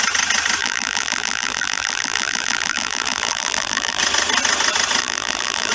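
Hyundai Verna's common-rail diesel engine idling and misfiring, with a rapid, steady clatter. The misfire is the sign of a faulty engine control module (ECM).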